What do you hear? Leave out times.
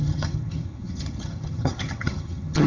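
Trading cards in plastic sleeves being handled on a table.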